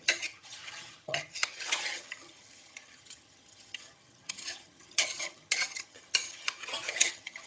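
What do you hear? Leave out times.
Metal spoon scraping and clinking against the inside of an aluminium pressure cooker as biryani rice is stirred gently.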